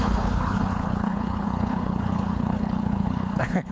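A 2012 Triumph Daytona 675's three-cylinder engine idling steadily while the bike sits stopped. A voice starts near the end.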